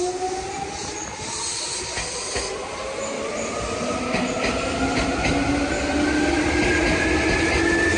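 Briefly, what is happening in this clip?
Seibu New 2000 series electric train accelerating away from a station. The traction-motor whine rises steadily in pitch, with wheels clicking over rail joints.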